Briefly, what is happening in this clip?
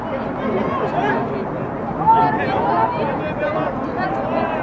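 Overlapping voices of players on a touch football field calling out and chattering to one another, with a few louder shouts.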